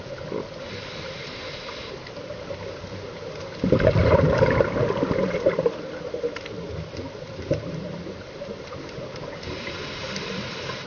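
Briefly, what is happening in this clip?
Scuba regulator breathing heard underwater: a short hissing inhale.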